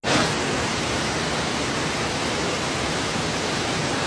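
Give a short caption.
Rushing floodwater.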